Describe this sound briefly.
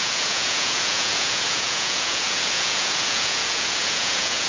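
Steady static hiss from an SDRplay RSP1 software-defined radio receiving AM on the 125.575 MHz aircraft-band channel while nothing is being transmitted: the dead air between air traffic control transmissions.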